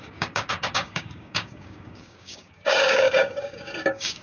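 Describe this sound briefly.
A mallet knocking a marble floor slab down into its mortar bed: a run of quick, sharp taps.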